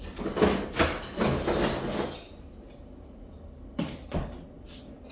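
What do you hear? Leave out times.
Ornaments being rummaged through in a plastic storage tote.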